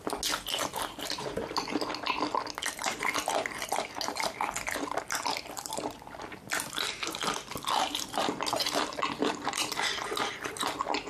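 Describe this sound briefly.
Close-miked wet chewing of spicy boneless chicken feet: many small sticky clicks and smacks of the mouth in quick succession.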